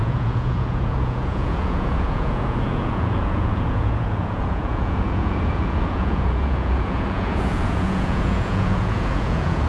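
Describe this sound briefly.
Steady road traffic on a busy avenue: engines and tyre noise from passing vehicles.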